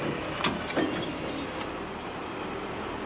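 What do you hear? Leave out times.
Diesel engine of a Gradall telehandler running steadily as it lifts a dump truck on chains, with scattered metal clanks and knocks from the chains and rigging.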